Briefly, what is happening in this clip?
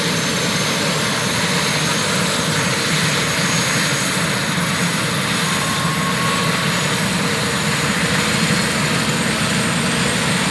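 Airbus H145 helicopter's twin turboshaft engines running as the main rotor spins up on the pad: a steady turbine whine over the rush of the rotor, with thin tones that slowly rise in pitch.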